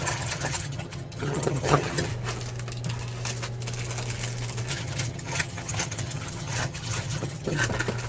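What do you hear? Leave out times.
Foil-wrapped trading-card packs rustling and crinkling as they are handled and sorted by hand, with cardboard boxes shifted on the table, over a steady low hum.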